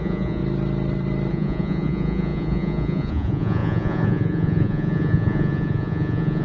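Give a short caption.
Cruiser motorcycle engine running steadily at road speed, heard from the rider's seat with wind and road noise. The engine note climbs slowly.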